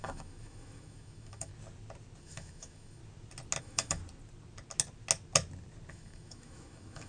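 Light, scattered clicks and ticks of a hand driver turning the pivot screw into a Spyderco Smock folding knife, with a quick run of clicks about three and a half seconds in and a few more a second or so later.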